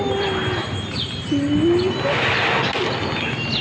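A sharp plastic click about three seconds in, just after a brief rustle, as a plastic toy animal cage is handled. Short falling bird chirps come and go in the background.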